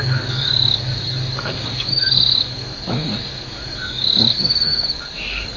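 Crickets chirping in short, high, repeated bursts over a low steady hum.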